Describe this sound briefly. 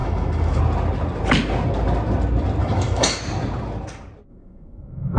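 Driving-range sound: a steady rushing haze with sharp cracks of golf balls being struck.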